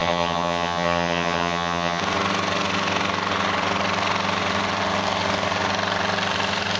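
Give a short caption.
Schweizer 300 helicopter running steadily as it lifts off the pad into a low hover: a four-cylinder Lycoming piston engine and main rotor at a constant pitch.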